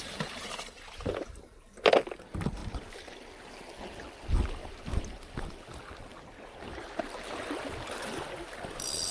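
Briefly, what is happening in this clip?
Wind on the microphone and sea water washing against seawall rocks.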